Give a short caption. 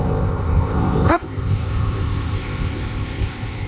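Class 66 diesel freight locomotive's engine growing louder as it approaches.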